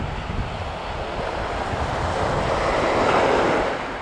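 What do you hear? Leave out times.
Small surf breaking and washing up the sand in slow swells, with wind buffeting the microphone.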